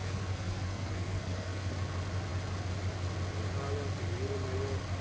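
A steady low machine hum runs throughout with no bangs. A faint wavering voice-like sound comes in about four seconds in.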